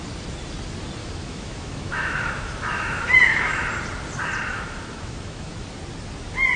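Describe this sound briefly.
A crow cawing.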